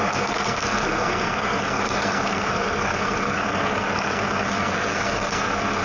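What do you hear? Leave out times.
Volvo FL 220 aerial-platform fire truck's diesel engine idling steadily while it powers the lift.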